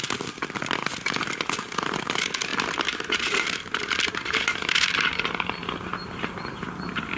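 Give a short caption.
Skates on natural ice.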